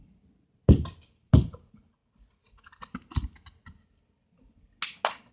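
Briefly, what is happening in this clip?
A football being kicked and bouncing on grass: a string of sharp thumps at irregular intervals, with a few louder kicks among quieter knocks.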